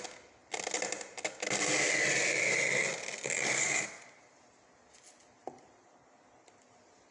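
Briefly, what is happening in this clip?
Small plastic ice cream container scraping thick frost off the inside of a freezer.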